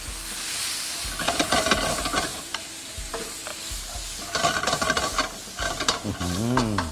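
Squid rings sizzling in a hot wok with chili paste, stirred with a spatula that scrapes and knocks against the pan.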